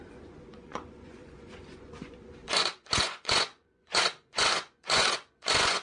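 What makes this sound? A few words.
impact wrench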